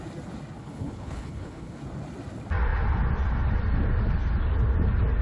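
Geyser vent boiling and splashing, an even watery wash, for about three seconds. Then a sudden cut to louder, rumbling wind buffeting the microphone of a camera on a moving bicycle.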